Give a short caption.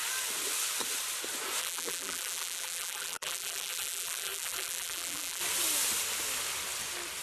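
Chopped garlic and red sauce sizzling in a hot steel wok, with a metal spatula stirring and scraping against the pan.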